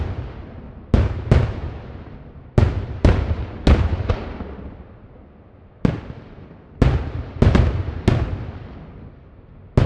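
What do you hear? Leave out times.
Daytime fireworks display: aerial shells bursting in sharp bangs, each trailing off in an echo. A few single bangs.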